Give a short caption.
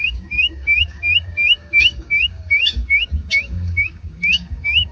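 Birds calling.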